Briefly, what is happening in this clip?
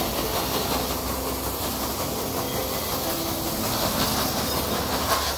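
High-pressure washer running with a steady hum while its water jet hisses against a motorcycle. The spray noise swells and fades.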